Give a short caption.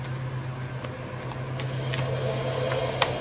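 A few sharp clicks and taps from tarot cards being handled, over the steady low hum of a running air purifier.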